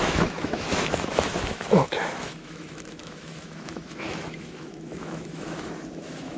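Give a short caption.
Water splashing and a landing net rustling as a netted trout is handled and lifted out beside a float tube.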